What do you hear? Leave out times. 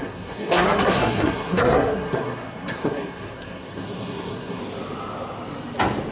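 A few loud knocks and bangs in the metal airframe.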